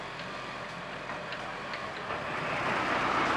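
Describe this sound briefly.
Kobelco SK120 crawler excavator's diesel engine running steadily as the machine crawls up wooden ramps onto a truck's lowboy trailer.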